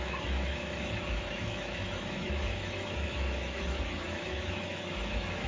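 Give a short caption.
Dental cleaning equipment whirring steadily, with a low uneven rumble beneath it.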